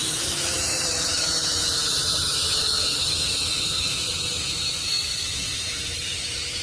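Syma X5C-1 toy quadcopter's motors and propellers whining steadily in flight, with a high hiss and a pitch that drifts slowly.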